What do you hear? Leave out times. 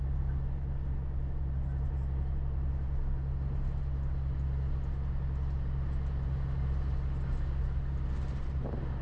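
Caterpillar 3406B inline-six diesel of a cabover semi running with a steady low drone, heard from inside the cab while the truck drives. A few brief knocks or rattles stand out over the engine.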